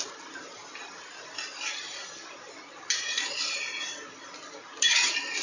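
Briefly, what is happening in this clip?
Steel spatula scraping around the edge of a dosa on a hot iron tawa to loosen it for flipping, in about three spells of scratchy strokes.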